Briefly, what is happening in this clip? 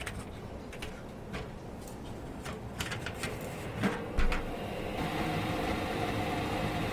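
Amana gas furnace running.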